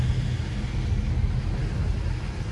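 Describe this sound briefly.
Car driving on a snowy road, heard from inside the cabin.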